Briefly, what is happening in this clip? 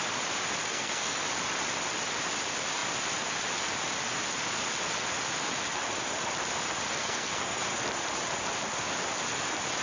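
Heavy rain pouring steadily, a dense, even hiss.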